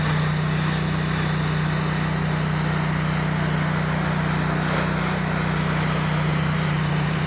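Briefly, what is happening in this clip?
Pressure washer running steadily: a constant low machine drone under the hiss of the high-pressure water spray striking a brick wall's cap.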